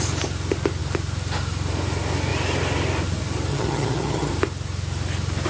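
A steady low hum throughout, with light scratching of a pen writing in a paper journal and a few small taps and clicks.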